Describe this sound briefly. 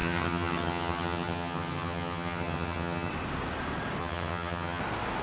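Steady highway traffic noise and idling vehicle engines.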